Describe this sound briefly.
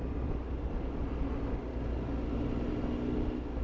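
Triumph Tiger Explorer 1200 motorcycle's three-cylinder engine running steadily while riding.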